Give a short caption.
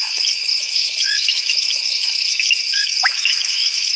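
Night chorus at a waterhole: a dense, unbroken high trilling of insects, with many short frog calls and clicks dotted irregularly through it.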